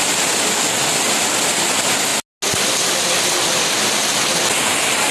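Rain pouring steadily on leaves and the ground, a dense, even hiss, broken by a brief dropout a little under two and a half seconds in.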